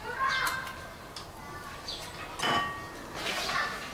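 A single sharp clink with a short metallic ring about two and a half seconds in, a utensil knocking against a stainless steel bowl, amid quiet handling sounds while shrimp are being cleaned.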